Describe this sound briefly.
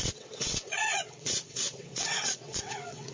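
Chickens clucking, a handful of short calls spread through, mixed with a run of sharp metallic clicks and taps.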